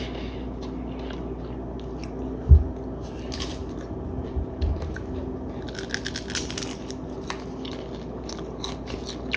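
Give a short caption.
Close-up chewing and crunching of a crunchy Takis taco, with scattered crisp bites and a few louder crunch clusters.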